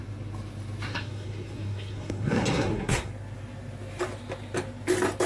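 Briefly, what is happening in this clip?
Clatter and knocks of pots, pans and utensils being handled in a kitchen, over a steady low hum.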